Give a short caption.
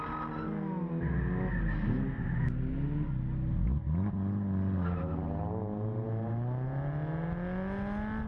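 A race-prepared hatchback's engine heard from onboard, revving up and dropping back again and again through the laps.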